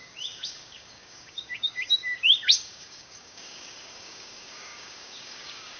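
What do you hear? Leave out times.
Male golden whistler calling.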